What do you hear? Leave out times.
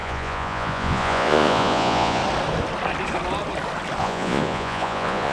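Water splashing and sloshing close to the microphone as a person swims ashore through the shallows.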